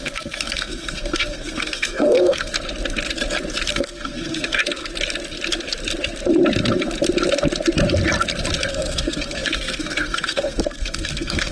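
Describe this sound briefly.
Muffled sloshing and gurgling of water recorded underwater as the swimmer moves, swelling and fading unevenly, with several short falling swooshes.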